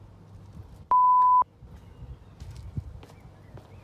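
A single steady beep on one pitch, lasting about half a second, a little over a second in and much louder than the faint background around it, like a bleep tone edited into the soundtrack.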